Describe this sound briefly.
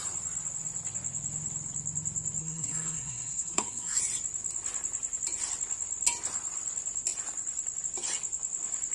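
Metal spatula scraping and knocking against an aluminium kadai in irregular strokes as chicken curry masala is stirred and fried down, over a steady high cricket trill.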